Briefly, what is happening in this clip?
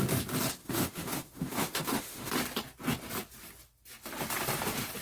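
A knife cutting and sawing through a cardboard shipping box and its styrofoam packing, in irregular scratchy strokes, with the cardboard and foam tearing and crackling.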